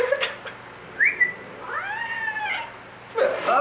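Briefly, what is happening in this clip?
Calico house cat crying.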